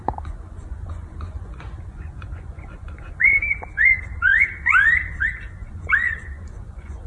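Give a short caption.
Newborn red-nose pit bull puppies squeaking.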